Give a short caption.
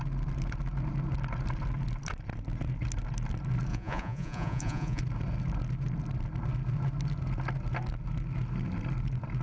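Scott Spark mountain bike riding down a dirt trail, heard from a camera mounted low on the bike: a steady loud rumble of tyres on the dirt and air rushing past, with frequent sharp clicks and rattles from the bike over the bumps.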